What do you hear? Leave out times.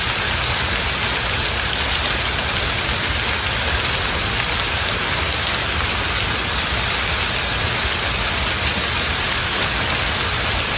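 Rain shower falling steadily on trees and pavement: an even soft hiss with scattered ticks of individual drops.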